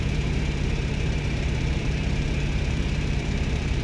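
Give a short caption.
North American T-28 Trojan's radial piston engine and propeller running steadily in cruise flight, heard from the cockpit as a loud, even drone.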